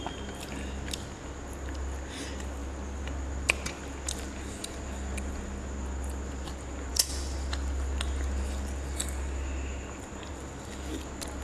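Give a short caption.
Close-up eating sounds: chewing, wet mouth squishes and lip smacks as pieces of mutton curry are bitten and eaten by hand, with scattered sharp mouth clicks over a steady low hum.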